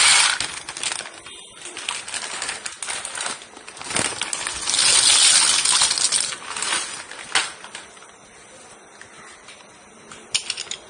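Dry penne pasta poured from a plastic packet into a steel pot of boiling water, two packets one after the other: a loud rattling, hissing rush at the start and again about five seconds in, with quieter rattling and a few sharp clicks between and near the end.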